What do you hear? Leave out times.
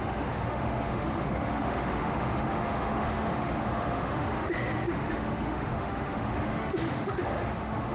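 Steady rumble of a Brasília Metro série 1000 electric train running at speed, heard from inside the passenger car: wheels on rails and running noise.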